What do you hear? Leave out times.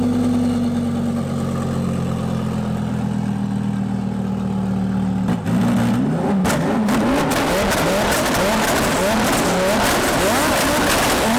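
Twin-turbo Lamborghini Huracán V10 held at raised revs while standing still.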